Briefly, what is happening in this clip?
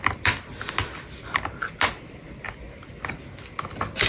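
Irregular small clicks and taps, a few sharper than the rest, as a plastic spudger pries and scrapes along the inside edge of an opened MacBook Air, working loose a bracket that seems to be held by adhesive.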